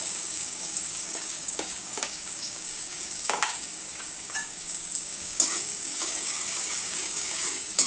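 Finely chopped onion sizzling in hot oil in a steel kadhai, with a few sharp knocks and scrapes of a spoon against the pan, the loudest near the end.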